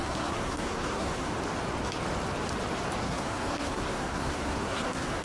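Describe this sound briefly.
Steady rain.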